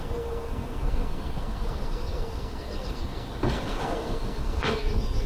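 Bamboo cutting board set down on a table, with two sharp knocks about three and a half and four and a half seconds in. Under the knocks are a steady low rumble and a soft held tone that wavers now and then.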